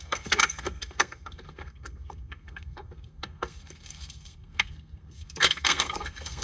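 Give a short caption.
Scattered small metallic clicks, taps and rattles as a steel bolt is worked by hand through the slot of the 2.0 EcoBoost intake manifold and started in its hole, knocking against plastic hoses and parts.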